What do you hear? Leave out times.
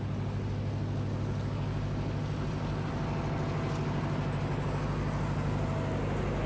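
Fortschritt tractors' diesel engines running as they push snow with front plough blades.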